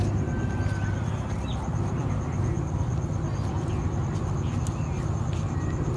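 Outdoor pond-side ambience: a steady high, pulsing insect trill over a low steady hum, with a few short bird chirps and faint clicks.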